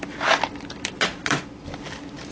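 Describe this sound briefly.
Plastic Blu-ray cases in shrink wrap being handled on a wooden table.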